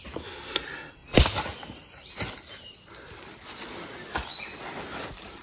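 Hands handling woody Brazil nut pods on the forest floor: one sharp knock about a second in, then a few faint taps and rustles. A steady high drone of rainforest insects runs underneath.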